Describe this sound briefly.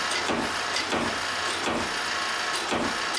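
Handbuilt Japanese-style spring and tire hybrid power hammer running at a slow setting.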